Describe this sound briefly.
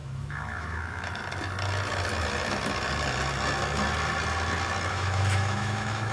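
HO-scale SD40 model diesel locomotive running under power along the track, its small electric motor and gears giving a steady whirring hum that rises and falls slightly in pitch with speed.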